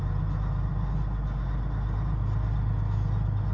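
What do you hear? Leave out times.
Caterpillar diesel engine of a 1986 Ford LTL 9000 truck running under way, heard from inside the cab as a steady low drone with cab rattle.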